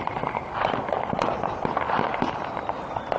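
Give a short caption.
Aerial fireworks shells bursting and crackling in a dense, continuous barrage.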